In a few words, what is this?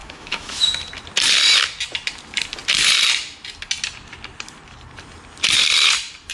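power drill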